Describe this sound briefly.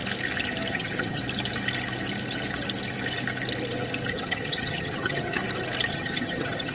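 Steady bubbling and trickling of water in a home goldfish aquarium, with many tiny crackling splashes and a faint low hum underneath.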